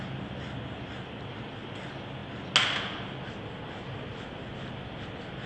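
Steady low background hum, with one sharp click about two and a half seconds in.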